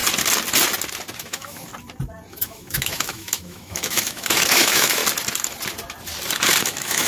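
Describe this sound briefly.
Wrapping paper and tissue paper crinkling and rustling as they are folded and pressed around a pug, coming in bursts with a couple of short pauses.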